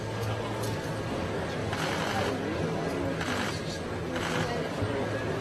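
Low room ambience from people going through a food serving line: faint indistinct voices and a few brief rustles and clatters over a steady low hum.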